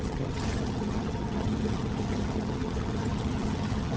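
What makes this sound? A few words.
engine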